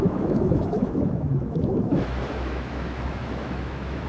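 A soft, low ambience, then about halfway through a steady hiss of wind and open sea with a constant low rumble underneath.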